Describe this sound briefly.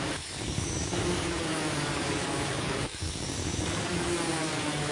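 Angle grinder with an abrasive cut-off disc cutting through a square steel tube, running with a steady high whine.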